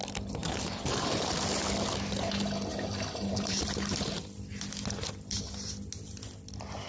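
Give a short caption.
Aquarium water splashing and dripping in irregular bursts, with scattered sharp clicks.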